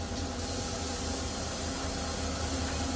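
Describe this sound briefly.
Reading & Northern diesel locomotive approaching and passing close by, its engine running with a steady drone under a hiss of wheels on the rails.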